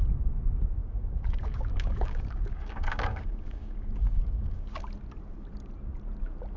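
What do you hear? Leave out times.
A hooked rudd splashing repeatedly at the water's surface as it is played in and scooped into a landing net.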